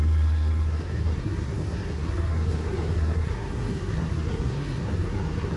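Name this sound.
train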